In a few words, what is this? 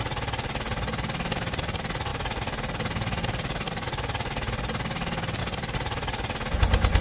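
toy tractor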